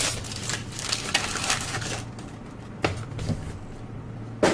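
Trading card packs being opened and handled: a crinkling, tearing rustle of the pack wrapper for about the first two seconds, then quieter handling of the cards with a sharp click about three seconds in and another near the end.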